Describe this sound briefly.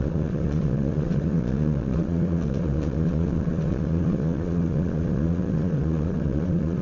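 Steady running noise inside the driver's cab of an NS ICM (Koploper) electric multiple unit travelling along the line.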